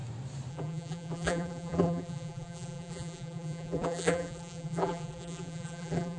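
Knife cutting zucchini into chunks over a wooden cutting board: a handful of irregular soft knocks and clicks, over a steady low hum.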